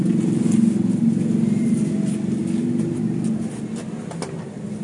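A motor vehicle's engine running steadily, growing fainter through the second half as it moves off. A faint click sounds near the end.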